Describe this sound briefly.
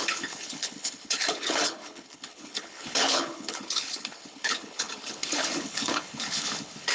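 A spoon stirring pre-cooked crabs through an onion-tomato masala in a metal pot: irregular knocks and scrapes of spoon and shells against the pot over a frying sizzle.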